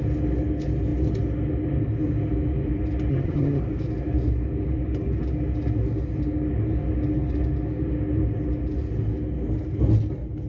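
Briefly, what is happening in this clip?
Steady low rumble of a passenger train in motion, heard from inside the carriage, with a hum of several steady tones.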